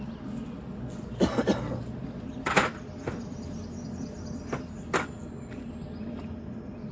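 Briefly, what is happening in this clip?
Half a dozen sharp knocks and clatters at irregular intervals.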